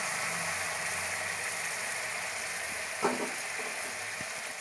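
Hot oil-and-masala sizzling and bubbling in a pan just after boiled water has been poured in: a steady hiss that eases a little toward the end.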